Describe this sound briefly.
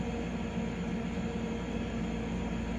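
A steady mechanical hum: a low rumble with a few steady tones over it, unchanging throughout.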